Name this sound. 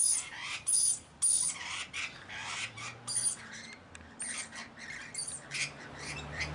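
cockatoo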